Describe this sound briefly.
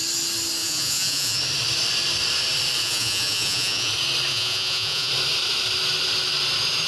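Electric power tool motor running steadily through the whole stretch: a high whine that drifts slightly up and down in pitch over a hiss of noise.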